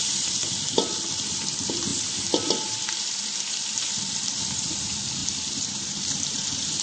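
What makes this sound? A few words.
frying food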